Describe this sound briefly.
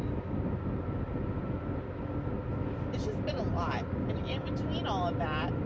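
Road and engine noise inside a moving car's cabin at highway speed: a steady rumble with a faint hum.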